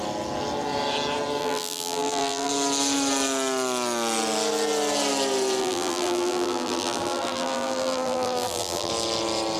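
Propeller engines of a formation of radio-controlled scale warbird models, three of them Douglas Skyraider A-1s, droning together with several pitches at once. Their tones slide downward about halfway through as the planes pass by.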